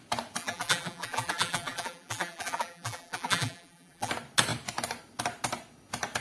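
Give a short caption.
IBM Model M keyboard's buckling-spring keys clicking under typing.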